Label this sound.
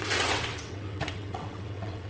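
plastic bag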